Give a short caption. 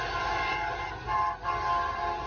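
Freight train cars rolling past with loud wheel rumble.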